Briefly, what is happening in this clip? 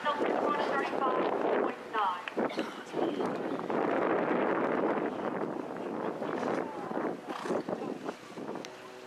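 Wind buffeting the microphone in uneven gusts, with faint talking underneath.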